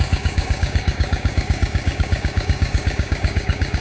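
A small engine, most likely single-cylinder, running steadily with an even low thump about eight times a second.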